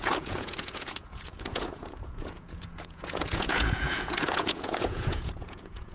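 A fishing keepnet's mesh rustling and crinkling as it is gripped and pulled up by hand, in short irregular scrapes.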